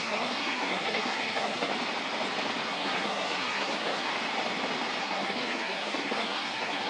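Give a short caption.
Blue Train sleeper coaches rolling past, a steady noise of wheels on track.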